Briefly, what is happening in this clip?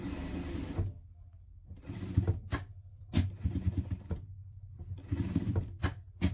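Industrial straight-stitch sewing machine stitching in about five short runs, stopping and starting as the fabric is guided, with a few sharp clicks between runs and a steady low motor hum underneath.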